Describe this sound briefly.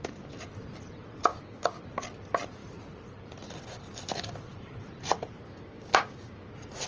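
A large kitchen knife slicing a head of cabbage on a cutting board.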